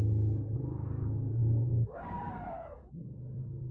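Low animal-like growl held on one pitch, broken about two seconds in by a louder, higher cry that falls in pitch, then the low growl again.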